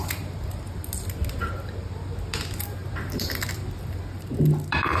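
Eggshell being peeled by hand off a boiled egg: scattered faint crackles and clicks as pieces of shell break away, with a couple of louder knocks near the end.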